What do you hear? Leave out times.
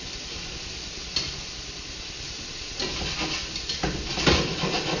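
Vegetables sizzling steadily in hot olive oil in a stir-fry pan.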